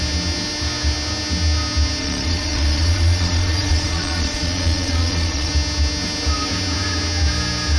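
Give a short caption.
Steady low electrical hum with a faint high whine above it.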